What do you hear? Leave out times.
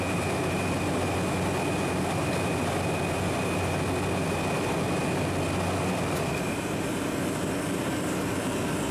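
Refrigeration condensing unit running: the Copeland compressor and condenser fan give a loud, steady hum and rush of air.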